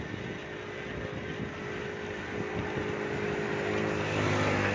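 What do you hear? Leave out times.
A motor vehicle passing close by.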